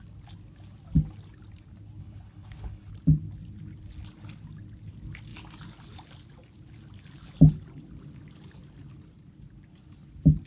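Distant Falcon 9 rocket ascending: a steady low rumble from its first-stage engines, broken by about five sharp, irregularly spaced low thumps.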